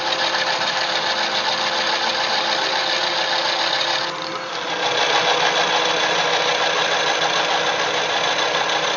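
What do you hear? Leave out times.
Drill press running, its bit cutting into a steel axle shaft with a steady mechanical whine. It cuts in two long spells.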